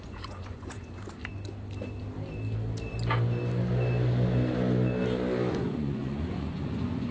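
A motor vehicle's engine running close by with a steady low hum. It swells about two seconds in, is loudest through the middle, then fades, as if passing the spot.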